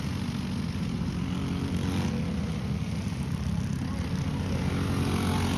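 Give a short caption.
Several racing go-kart engines running at speed on track, a steady buzzing drone.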